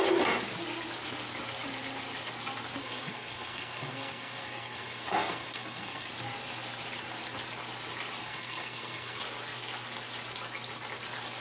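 Curry simmering in a frying pan, a steady bubbling hiss over a low steady hum. A loud clatter about half a second in as the pan's glass lid comes off and is set down, and a single sharp knock near five and a half seconds in.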